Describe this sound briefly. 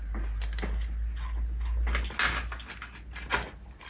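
Irregular light metallic clicks and taps of small steel cap screws being set into their holes around a steel housing and turned in by hand with a hex key, with a few sharper clinks.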